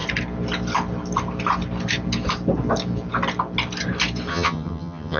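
Thin Bible pages being leafed through at a lectern microphone: a run of soft, irregular paper rustles and crackly ticks over a faint steady hum.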